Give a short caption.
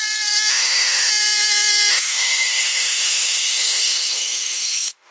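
Jigsaw cutting through a hardwood jarrah slab.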